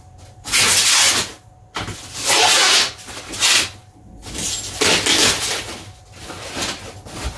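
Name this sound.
packaging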